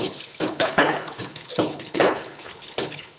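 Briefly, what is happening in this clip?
Fish deep-frying in hot oil in a steel wok: steady sizzling with frequent sharp crackles, and a metal spatula stirring and scraping in the pan.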